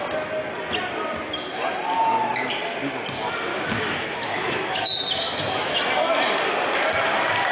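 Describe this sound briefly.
A basketball being dribbled on a hardwood gym floor, repeated sharp bounces over a steady murmur of indistinct crowd chatter echoing in the hall.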